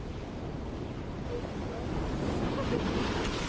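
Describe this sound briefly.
Ocean swell surging and breaking in white water against a rock ledge, with wind buffeting the microphone.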